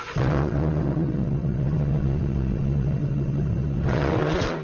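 Ford Mustang GT's 5.0-litre V8 starting and running loud with a deep rumble through a rear-muffler-delete exhaust (stock front pipes, aftermarket resonators, 4.5-inch tips). The engine catches about half a second in and holds a steady fast idle. A short throttle blip near the end is followed by the engine settling to a quieter idle.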